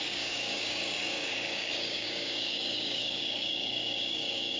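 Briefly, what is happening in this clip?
CW-1020 automatic CNC wood lathe running and cutting a spinning wooden blank.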